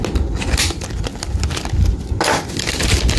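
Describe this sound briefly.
Paper instruction sheets and a small cardboard box being handled: irregular rustles and sharp clicks of paper.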